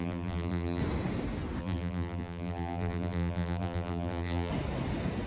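Freight train of autorack cars rolling past close by: a steady rumble of steel wheels on the rails, with one sharp click about four and a half seconds in.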